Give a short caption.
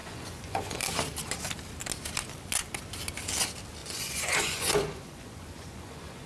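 Laser-cut plywood model-kit parts being handled and fitted by hand: scattered light clicks and knocks of wood on wood.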